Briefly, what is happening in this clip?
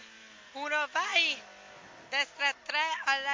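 Short spoken phrases inside a Peugeot 106 N1 rally car's cabin, with the engine quiet in the background.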